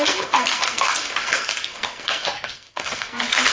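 Thin plastic bag and plastic toy wrapping crinkling and rustling as hands rummage in them, with a short spoken word at the start.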